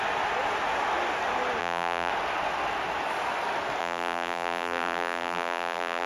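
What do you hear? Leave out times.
Football stadium crowd erupting at a goal.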